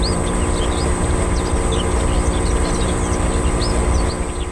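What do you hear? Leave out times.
Small birds chirping in many short, quick rising notes over a steady low rumble and faint hum.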